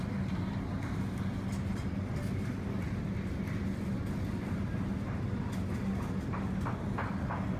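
Steady low mechanical hum of airport ramp machinery at a jet gate, with short clicks in the last couple of seconds.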